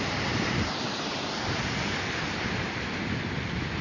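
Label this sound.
sea waves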